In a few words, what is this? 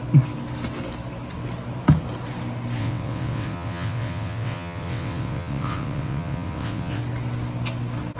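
handling noise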